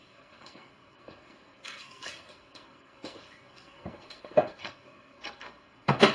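Dishes being handled at a kitchen dishwasher and counter: a string of separate clinks and knocks, with the loudest clatter near the end.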